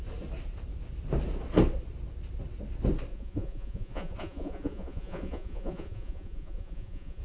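A fabric-covered foam cushion set down on a wooden table with two dull thumps, about two and three seconds in, then hands patting and smoothing the cover with soft taps and rustles.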